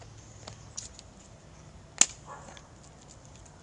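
A few small plastic clicks and one sharp snap about two seconds in, from a plastic Easter egg being handled.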